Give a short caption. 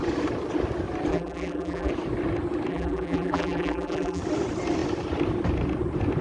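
Heritage train running slowly, heard from on board: a steady drone with low rumble underneath.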